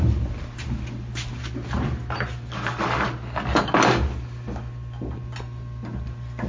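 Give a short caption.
Workshop handling noises: scattered knocks and clicks of wooden blocks and tools being picked up and set down on a bench.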